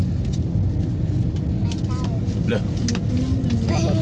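Steady low rumble of a car's engine and road noise heard inside the cabin while driving, with a short spoken word near the end.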